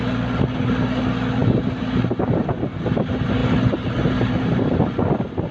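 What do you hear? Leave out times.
JCB backhoe loader's diesel engine running steadily at a constant pitch as its front bucket pushes against the hull of a beached fishing trawler.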